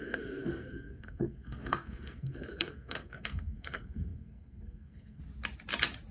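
Light, irregular clicks and taps of a plastic makeup tube being handled and opened to squeeze out foundation.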